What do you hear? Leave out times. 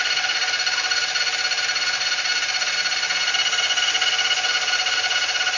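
Metal lathe running while a cutting tool turns a white fluoroplastic (PTFE) part, a steady whine with several high tones.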